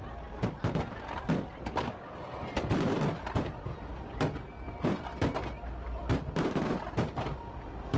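Fireworks display: aerial shells bursting in a rapid string of bangs, about two or three a second, over a continuous crackle. The sound cuts out abruptly just before the end.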